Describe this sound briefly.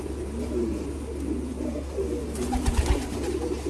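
A loft full of racing pigeons cooing continuously, many birds at once. A few short, sharp clatters break in.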